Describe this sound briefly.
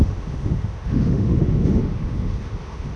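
Wind buffeting the phone's microphone in gusts.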